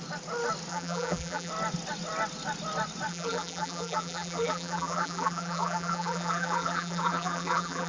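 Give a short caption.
A faint, continuous chorus of many short, overlapping animal calls, with a steady low hum underneath.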